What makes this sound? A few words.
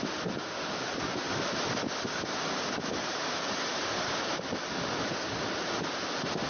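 hurricane wind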